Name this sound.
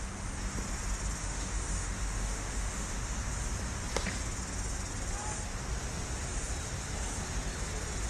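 cricket bat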